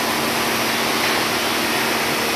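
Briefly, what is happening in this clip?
Steady, loud machine engine running.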